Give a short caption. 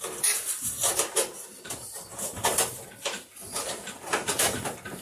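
Sheet-metal bathroom exhaust fan housing clicking and rattling as the wires are folded and pushed into it. The knocks are irregular and sharp.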